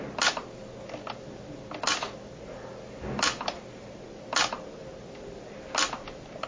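Ellex Ultra Q Reflex YAG laser firing single shots: six sharp clicks about 1 to 1.5 seconds apart. Each click is a pulse vaporizing part of a vitreous floater (a Weiss ring) in the eye.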